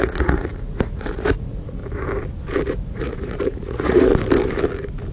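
Crunching and rustling from a hand stroking a cat lying in dry grass, with three sharp clicks, two close together early and one past the four-second mark.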